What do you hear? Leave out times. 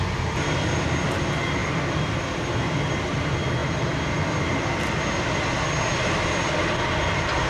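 Czech Sport PS-28 Cruiser light aircraft's Rotax 912 four-cylinder engine running at idle with the propeller turning, a steady drone.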